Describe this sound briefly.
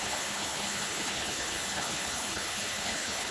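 ILIFE V5s Pro robot vacuum cleaner running on a tiled floor: a faint, steady hiss from its suction fan with a light hum, the low running sound the owner praises.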